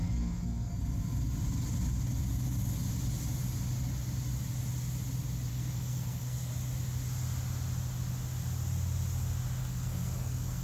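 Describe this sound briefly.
Steady low rumble with an even hiss of water spray from the high-pressure jets of a large river fountain show.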